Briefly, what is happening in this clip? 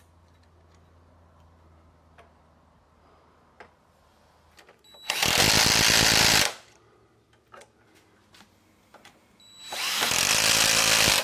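Electric driver driving stainless steel screws into locking nuts on a workbench caster bracket.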